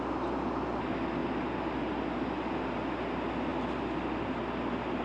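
Steady cabin noise of a Boeing 757-200 in cruise: an even rush of airflow and engine noise, heard inside the cabin.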